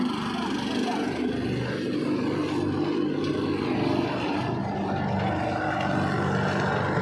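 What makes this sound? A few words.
machinery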